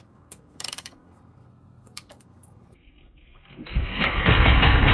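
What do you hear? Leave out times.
2002 Honda CR250's 250 cc two-stroke single-cylinder engine, freshly rebuilt, being kick-started. A few sharp kicks do not catch.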